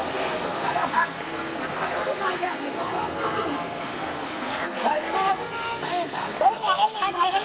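Crowd chatter: many voices talking over one another at once, with no single speaker standing out, growing louder and livelier near the end.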